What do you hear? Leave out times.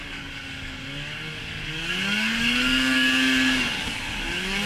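Polaris snowmobile engine under way, its pitch rising and falling as the throttle is worked.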